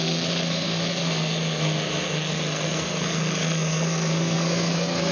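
John Deere farm tractor's diesel engine running flat out under heavy load, pulling a weight-transfer sled. It makes a loud, steady drone that holds one pitch throughout.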